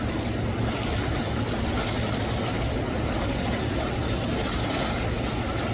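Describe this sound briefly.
Motorboat engine running steadily, a low drone under a rush of water and wind noise.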